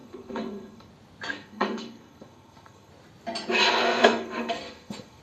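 Metal knocks and a louder scraping clatter as a flathead V8 engine block, crankshaft still in it, is tipped over onto its end on a stand: a few short knocks early, then about a second of clattering around three and a half seconds in.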